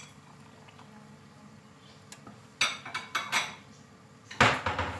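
Metal pots and kitchen utensils clinking and clattering as they are handled: a run of sharp ringing clinks about three seconds in, then a louder, heavier clatter near the end.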